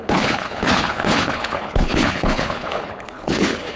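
Gunfire from rifles firing blanks: about seven irregularly spaced shots in four seconds, each a sharp crack with an echoing tail.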